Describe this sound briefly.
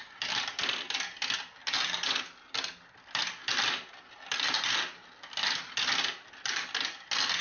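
Glass marbles clicking and rattling down the plastic tubes, chutes and curved tracks of a Galt Marble Run, in runs of many quick clicks.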